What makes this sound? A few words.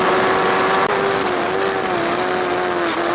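motorcycle engine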